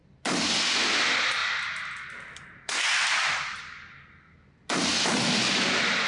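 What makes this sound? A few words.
rifle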